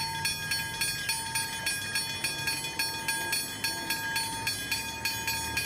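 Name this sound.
crossing bell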